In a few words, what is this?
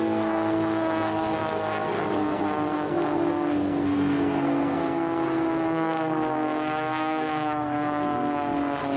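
propeller airplane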